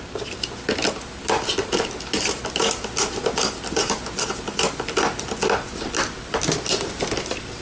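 Hands and a screwdriver working wires into the terminals of a magnetic contactor: an irregular string of small clicks, taps and rustles of wire and plastic, the sharpest about one and a half seconds in.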